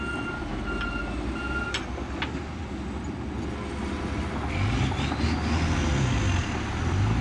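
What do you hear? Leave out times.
Diesel engines of heavy earthmoving machines running, their pitch rising and falling with the work.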